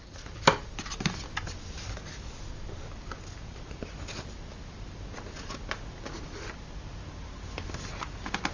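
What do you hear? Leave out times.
Hands handling and opening a cardboard box.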